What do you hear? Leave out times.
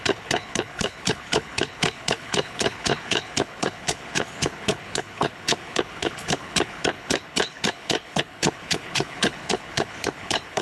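Wooden pestle pounding sliced plant matter in a wooden mortar.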